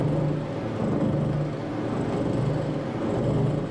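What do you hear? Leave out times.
Harrison horizontal milling machine running, its 4¼-inch horizontal milling cutter taking a light 0.1 mm cut across a welded steel clamp face.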